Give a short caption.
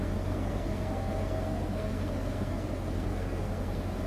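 Dodge Charger's 5.7 Hemi V8 idling with a misfire from a failed cylinder-2 lifter, heard inside the cabin.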